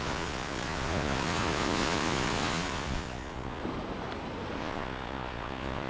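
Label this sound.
ocean waves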